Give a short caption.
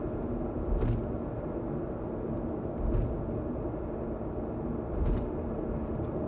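Car driving at expressway speed, heard from inside: a steady low road and engine rumble.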